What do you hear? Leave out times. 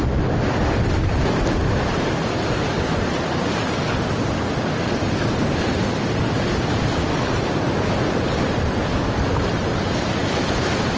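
Rough surf breaking and churning around a sailing yacht.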